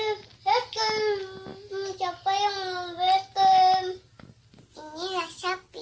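A toddler singing in long, high held notes that waver slightly, phrase after phrase with short breaks, then a pause about three and a half seconds in and a shorter, wobbling phrase near the end.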